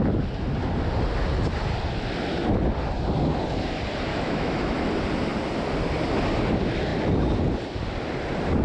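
Surf surging and washing over the boulders of a rock jetty, with wind buffeting the microphone.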